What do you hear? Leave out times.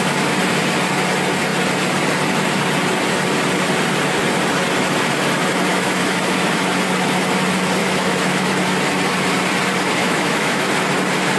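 Wood sawdust pellet line running: vertical centrifugal pellet mills and belt conveyors making a steady, loud mechanical noise with a constant low hum.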